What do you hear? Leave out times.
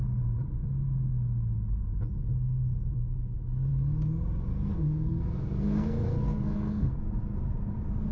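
Stage 2 tuned BMW M5 F90 twin-turbo V8 engine cruising steadily.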